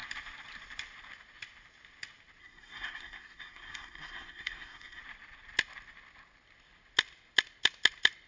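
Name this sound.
camera handling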